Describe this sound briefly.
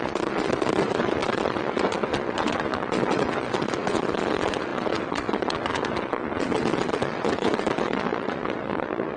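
Aerial fireworks display.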